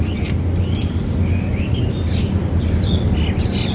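Small birds chirping, short rising and falling calls that grow busier toward the end, over a steady low rumble.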